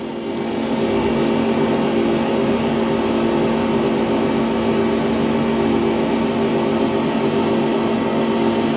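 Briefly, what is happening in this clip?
Rothenberger electric pipe freezer running with a steady mechanical hum while its frosted freezing heads chill a multilayer pipe.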